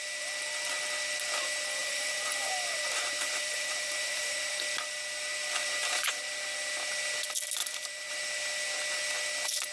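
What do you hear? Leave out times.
A steady high whine and hiss, with scattered sharp clicks, knocks and a few short squeaks of glue-up handling: a glue bottle and wood biscuits being worked into oak boards.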